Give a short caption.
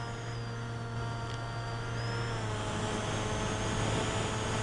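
Electric motor and propeller of a small delta-wing RC plane, heard through the onboard camera: a steady whine over a rush of air.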